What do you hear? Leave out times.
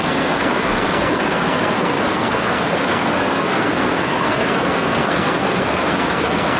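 Steady rushing of river rapids, an even wash of water noise.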